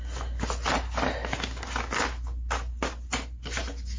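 A deck of tarot cards being shuffled by hand: irregular quick slaps and rustles of cards against one another, the sharpest about two seconds in.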